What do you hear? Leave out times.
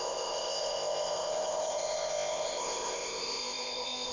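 Small 3D-printed three-phase permanent-magnet electric motor in a jet-style fan housing revving up.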